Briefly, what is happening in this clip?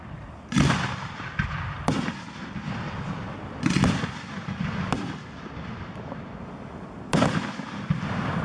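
Aerial firework shells bursting: a string of sharp bangs at irregular intervals, some in quick pairs.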